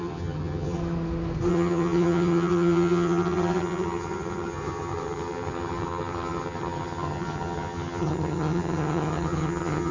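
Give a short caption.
Car engine running steadily under load.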